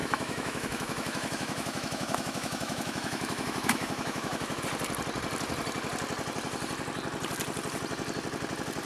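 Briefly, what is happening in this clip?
A steady engine hum drones on without change, with a few faint sharp clicks over it.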